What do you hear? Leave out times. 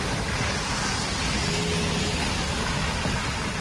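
Cars passing on a rain-soaked city street, their tyres hissing on the wet road, swelling as each vehicle goes by, over a steady wash of traffic noise.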